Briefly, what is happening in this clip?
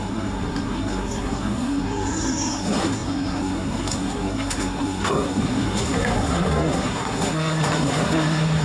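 Inside a Singapore MRT East-West Line train running through a tunnel.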